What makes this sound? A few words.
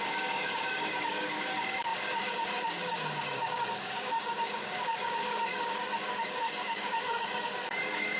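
power tool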